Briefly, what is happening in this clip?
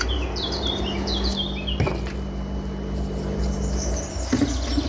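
Rusty cast-iron stove door clinking as it is handled.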